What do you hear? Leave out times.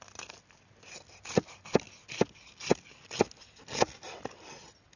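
Frying in a cast-iron skillet sizzles briefly.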